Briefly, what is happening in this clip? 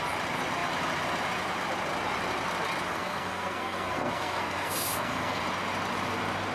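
Tatra 813 6x6 trial truck's diesel engine running under load as the truck crawls through deep mud, with repeated knocks and clunks from the chassis.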